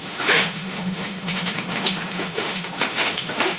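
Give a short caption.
Packaging being unwrapped and a small cardboard product box handled: irregular crinkling and rustling with scattered sharp clicks and knocks, a few of them loud.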